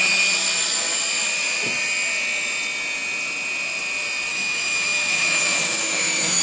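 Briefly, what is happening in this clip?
Walkera 4F200LM electric radio-controlled helicopter in flight: a steady high-pitched whine of its motor and rotors.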